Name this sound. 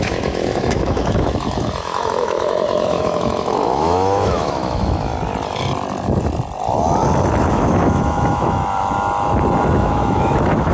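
power tool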